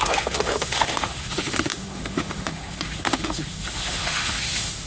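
Shallow muddy water splashing and sloshing as hands sweep through a bamboo basket, with a quick run of sharp splashes in the first two seconds and a few more about three seconds in.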